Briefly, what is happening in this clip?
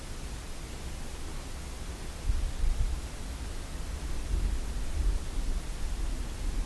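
Latex-gloved hands moving close to a binaural microphone.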